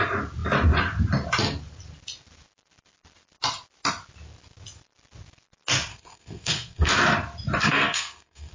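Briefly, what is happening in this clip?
Plastic K'nex rods and connectors clicking and snapping together as they are handled and joined, with pieces knocking on a wooden tabletop.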